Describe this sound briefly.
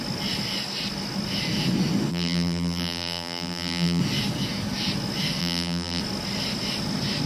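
Night insect chorus of crickets and katydids, a dense rhythmic chirring that goes on throughout.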